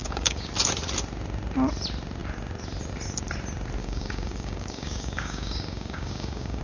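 Small birds chirping faintly, with a few soft clicks and mouth sounds from chewing a fish-shaped pastry close to the microphone.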